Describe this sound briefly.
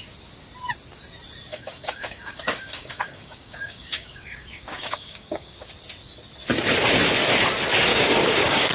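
Steady high insect drone with faint bird chirps and a few small twig snaps.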